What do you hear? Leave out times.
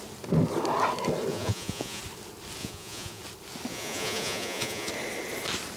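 Handling noises as a plastic oxalic-acid vaporiser is slid out of a wooden hive entrance: a few light knocks and clicks, with cloth rustling and scraping as the entrance cloth is tucked back in.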